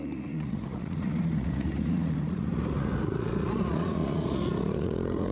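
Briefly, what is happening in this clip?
A 2012 Kawasaki KX250F's single-cylinder four-stroke engine, heard close up from the bike itself, revving hard and backing off over and over as it is ridden through the gears on a motocross track.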